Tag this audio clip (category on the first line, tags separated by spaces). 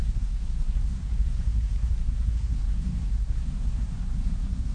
Soundscapes > Nature
meadow phenological-recording nature natural-soundscape raspberry-pi soundscape field-recording alice-holt-forest